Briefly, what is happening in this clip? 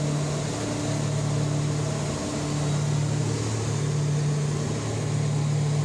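Twin piston engines and propellers of a Piper Navajo Panther droning steadily in cruise flight, heard inside the cockpit.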